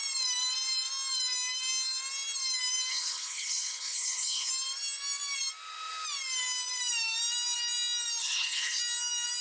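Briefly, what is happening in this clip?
DeWalt portable thickness planer cutting a rough-sawn plank, a high whine whose pitch sags and wavers as the cutterhead bites into the wood. The load changes several times over the pass, which is a hard one for the planer.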